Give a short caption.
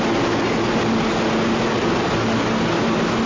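Pullman-Standard R46 subway train pulling out of an underground station and running off into the tunnel, over a steady hum of several tones that holds throughout.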